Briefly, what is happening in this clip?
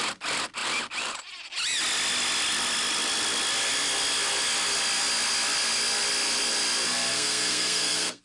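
Power drill driving 150 mm stainless steel screws down into larch roof rafters.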